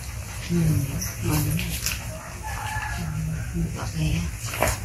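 A few soft, short, low vocal sounds in two small clusters, one about half a second in and one a little past the middle, with brief papery rustles from a picture book's pages being handled.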